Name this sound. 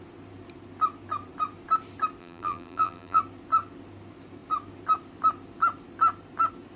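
cockatiel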